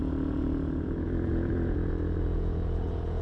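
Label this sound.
motorcycle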